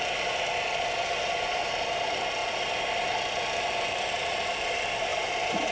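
Steady underwater hum and hiss picked up through a GoPro's waterproof housing, with a faint steady tone running through it.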